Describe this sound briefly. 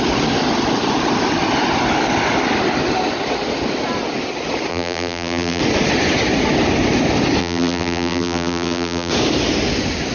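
Ocean surf breaking and washing up a sandy beach.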